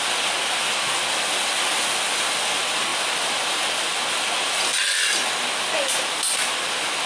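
A door being shut: a short, loud scraping rush about four and a half seconds in, then a few small clicks and one sharp click near the end, over a steady hiss.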